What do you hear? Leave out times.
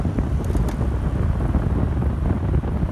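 Heavy wind buffeting the microphone over a steady low road rumble, as heard from a moving vehicle.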